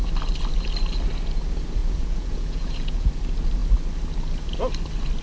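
A hooked cutthroat trout splashing at the surface as it is reeled to the boat, over the steady low hum of the boat's motor running at trolling speed.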